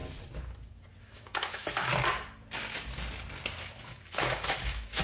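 Packaging being handled: irregular crinkling and rustling of plastic and cardboard in several short bursts.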